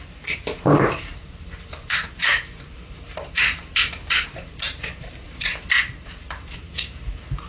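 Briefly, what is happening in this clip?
A deck of tarot cards being shuffled by hand: a string of short, irregular card slaps and snaps.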